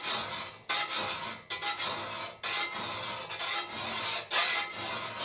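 Hand file rasping across the edge of a steel fire shovel clamped in a vise, sharpening it in even strokes about once a second.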